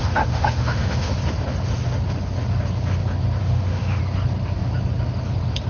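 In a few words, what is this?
dog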